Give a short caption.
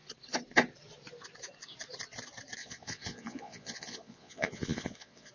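Small screwdriver tip scraping a crust of rust and grime off a steel scissor blade: irregular scratching with many small ticks and clicks as flakes break away.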